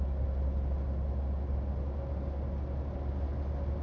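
Steady low drone of a truck driving along, heard inside the cab, with a faint steady hum and tyre hiss from the wet asphalt.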